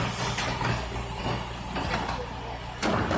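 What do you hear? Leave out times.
Rear-loading garbage truck running at idle while a wheeled trash cart is tipped and emptied into its hopper, with clanks and knocks of the cart and tipper.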